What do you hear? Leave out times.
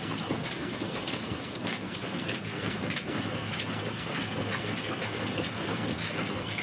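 Old black 24 HP horizontal single-cylinder diesel engine with a big flywheel, just hand-started and running up to speed: its regular firing beats quicken and grow louder.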